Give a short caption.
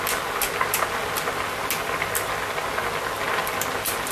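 Pot of eru and water leaves cooking on the heat: faint scattered ticks and pops over a low steady hiss.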